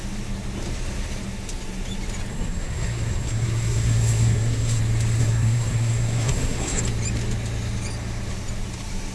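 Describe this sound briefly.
Cab interior sound of a Mercedes-Benz Actros MP1 2643 truck under way.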